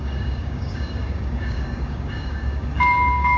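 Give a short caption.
An approaching EXO Bombardier multilevel commuter train with a steady low rumble.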